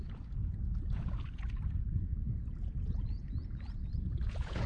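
Topwater bunny lure chugging and splashing across the lake surface over a steady low wind rumble on the microphone, then a louder splash about four and a half seconds in as a largemouth bass strikes the lure.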